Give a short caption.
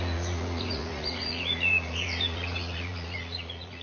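Background ambience of birds chirping over a steady low hum.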